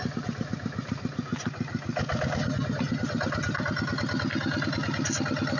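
Two-wheel walking tractor's single-cylinder diesel engine chugging at a steady, rapid beat as it hauls a trailer through deep mud ruts, growing louder about two seconds in.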